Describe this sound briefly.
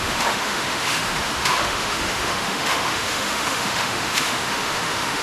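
Steady rushing of a swollen, floodwater stream running fast over rocks, with scattered faint clicks and a few low gusts of wind on the microphone.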